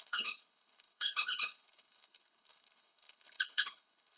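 Squeaker inside a MAUMAPET cigar-shaped plush dog toy squeaking as a small dog chews it: three clusters of quick, high-pitched squeaks, about a third of a second, just over a second and about three and a half seconds in.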